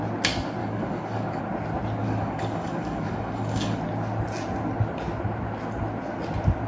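Close-up mouth sounds of eating: wet chewing of spaghetti and squid, with a few short sharp smacks or clicks scattered through, over a steady low hum.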